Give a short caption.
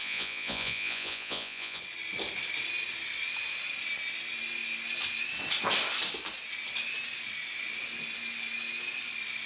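E-flite Blade mCX coaxial micro RC helicopter flying: a steady high-pitched whine from its small electric motors and counter-rotating rotors, wavering slightly in pitch as the throttle changes.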